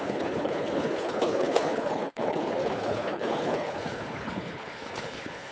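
Steady rushing noise of riding a bicycle, tyres and wind, swelling in the middle and easing again, with one sharp click about one and a half seconds in.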